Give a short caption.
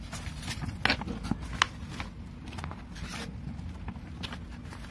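Large folded paper lyric sheet being unfolded and handled: irregular rustles and crinkles with sharp little clicks, over a steady low hum.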